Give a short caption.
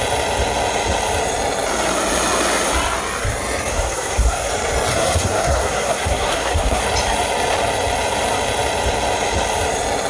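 Bison Airlighter 420 butane torch lighter running with its built-in air blower: a steady rushing hiss of flame and fan air, with irregular low rumbles. The rush shifts in tone a few times as the torch is moved about.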